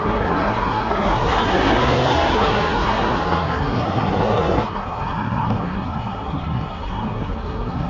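Wind rushing over the action-camera microphone and road traffic going by on a main road. The louder, hissier noise cuts off abruptly about five seconds in, leaving a lower, steady wind rumble.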